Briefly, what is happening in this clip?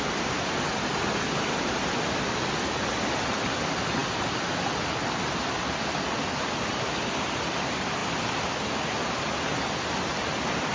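Shallow stream rushing steadily over rock slabs and small cascades, a constant even wash of water noise.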